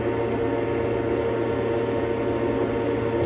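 Steady background hum with a few faint constant tones and no distinct event: room tone at a watchmaker's bench.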